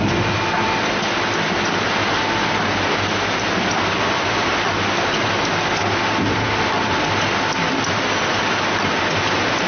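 Paper baking-cup making machine running: a steady, dense hiss of machinery with fine rapid clicking and a faint steady whine.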